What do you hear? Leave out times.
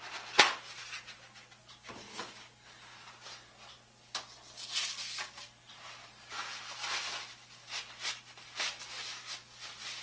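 Paper towel rubbing and scrunching as paint is wiped off a paintbrush and stir sticks, in many short irregular strokes.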